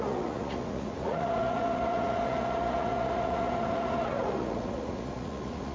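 TOS SN40C engine lathe's geared headstock running at high spindle speed with a steady whine. It winds down at the start, spins back up about a second in, holds steady for about three seconds, then winds down again as the spindle is stopped.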